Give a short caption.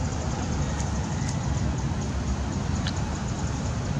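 Steady low rumble of wind on the microphone outdoors, with a few faint clicks.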